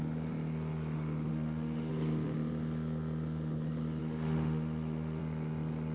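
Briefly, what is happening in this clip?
Outboard motor running at a steady speed, pushing a small boat along, with a few brief splashes of water against the hull.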